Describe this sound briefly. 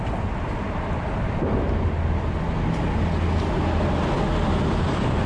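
Steady low rumble of wind on the microphone, with small waves washing against shoreline rocks.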